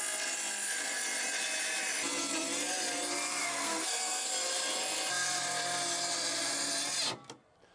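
Circular saw cutting through a sheet of plywood: the blade runs loud and steady, its pitch shifting as it works through the wood, and it stops abruptly about seven seconds in once the sheet is cut in two.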